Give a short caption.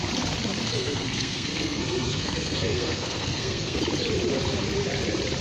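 Water trickling steadily at a pond's edge, with low cooing from a flock of rock pigeons.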